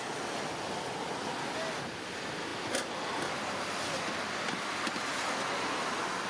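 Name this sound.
traffic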